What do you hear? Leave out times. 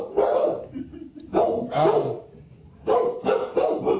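Shelter dogs barking repeatedly in a kennel.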